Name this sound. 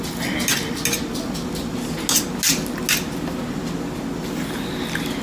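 fork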